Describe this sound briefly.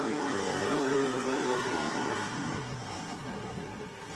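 Small-block V8 pulling truck running at full throttle while dragging a weight-transfer sled.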